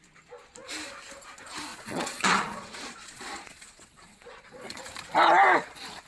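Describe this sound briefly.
Dogs squaring off with a cat.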